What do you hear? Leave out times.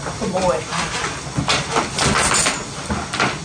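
A puppy and its handler moving about on a wooden floor.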